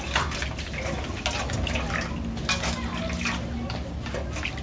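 Water sloshing and splashing in an aluminium basin as leafy greens are washed by hand and lifted out, in a string of irregular short splashes.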